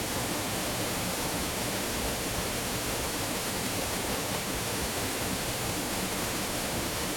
Soundscapes > Nature
First plunge pool at the Loup of Fintry, very strong and wide waterfall. Recorded in ORTF using Line Audio CM4's.
falls, field-recording, nature, river, stream, water, waterfall, waterfalls